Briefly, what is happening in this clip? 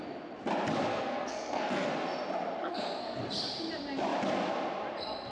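Racquetball play.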